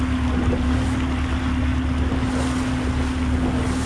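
Boat engine running steadily at trolling speed, an even hum under wind and water noise.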